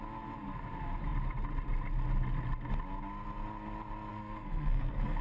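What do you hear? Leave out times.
Onboard sound of a 2008 Polaris RZR side-by-side's engine running hard at high, steady revs during a dirt-track race. Several times the revs dip briefly and climb straight back, as the throttle is lifted and reapplied.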